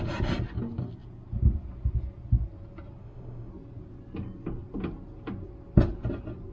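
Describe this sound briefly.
Kitchen knife cutting pork belly on a wooden cutting board.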